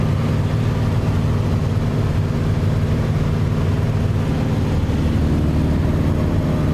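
Cabin noise of an Embraer EMB-712 Tupi light aircraft in flight: its four-cylinder Lycoming O-360 engine and propeller running with a steady drone.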